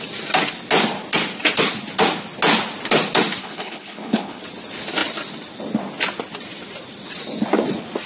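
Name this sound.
hammer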